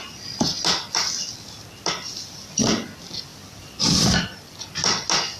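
Hands rolling a log of soft yeast dough on a plastic tablecloth: scattered soft taps and knocks, with one louder brief rustle about three and a half seconds in.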